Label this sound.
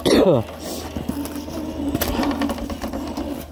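cough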